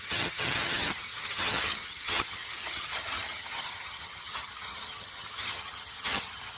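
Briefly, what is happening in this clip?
HO-scale model train (Rivarossi E.402B electric locomotive pulling passenger cars) running on sectional track: a faint, steady hiss-like whir and rattle with a few soft clicks.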